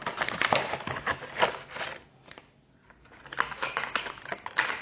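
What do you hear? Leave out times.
Cardboard box and clear plastic blister packaging being opened and handled.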